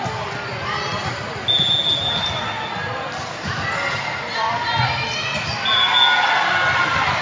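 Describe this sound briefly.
Busy indoor volleyball hall.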